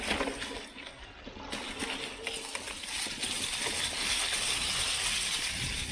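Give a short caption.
Mountain bike rolling down a trail covered in dry fallen leaves: a steady rustling crackle of the tyres through the leaves.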